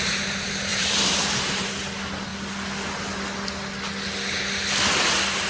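Small waves washing onto a sandy beach, the wash swelling about half a second in and again about four and a half seconds in, over a steady low hum.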